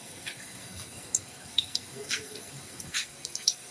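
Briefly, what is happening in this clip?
Binangkal dough balls deep-frying in hot oil: a steady sizzle with irregular small pops and crackles.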